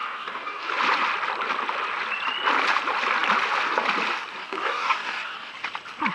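Black bear wading through shallow water, splashing with each step, then the splashing dies down about four and a half seconds in as it steps out onto the bank.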